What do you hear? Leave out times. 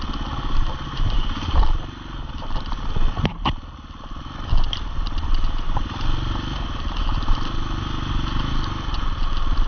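KTM enduro motorcycle engine running under a rising and falling throttle on a rough dirt trail.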